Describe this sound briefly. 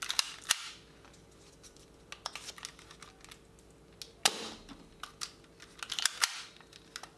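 Plastic toy guns being fired: irregular sharp gunshot-like bangs and clicks, some single and some in quick runs.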